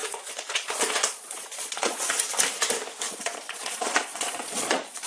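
Foil butter wrapper crinkling and rustling in the hands as a block of butter is unwrapped and put into a stainless-steel mixing bowl, with irregular small clicks and knocks.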